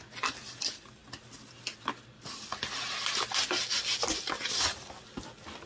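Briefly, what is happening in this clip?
Packaging being unwrapped by hand.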